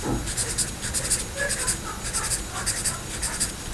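A felt-tip marker writing on paper: a quick run of short scratchy strokes, several a second, as a row of digits is written out.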